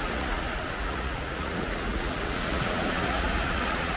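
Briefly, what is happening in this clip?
Sea waves breaking and washing on a beach: a steady rushing noise that does not let up.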